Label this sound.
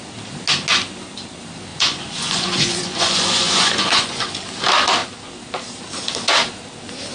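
plastic cap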